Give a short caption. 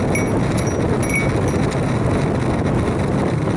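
Steady rushing noise of a road bike riding at speed: wind on the microphone and tyres rolling on asphalt.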